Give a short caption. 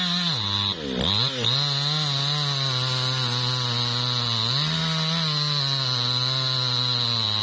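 New West 628 two-stroke chainsaw cutting into the trunk of a lamtoro (leucaena) tree near its base, the engine held at high revs with its pitch wavering under the load of the cut.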